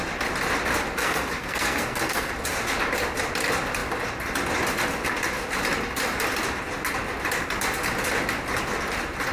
Seraing, Belgique - Rain
In the abandoned coke plant, rain is falling on a huge metal plate, it's windy and very bad weather. Drops falling from the top of the silo are large.